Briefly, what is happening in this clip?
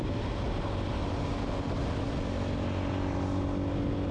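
Motorcycle engine running at a steady cruise under constant wind and road noise.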